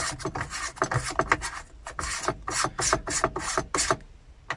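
Hard plastic of a phone-cradle mount being twisted by hand against its dash fitting: a quick run of rasping scrapes and clicks, a few a second, that stops a little over four seconds in, with one more click shortly after.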